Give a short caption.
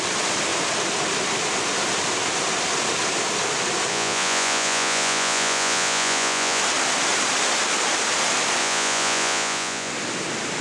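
Whitewater rapids of the North Fork Quinault River rushing steadily over boulders.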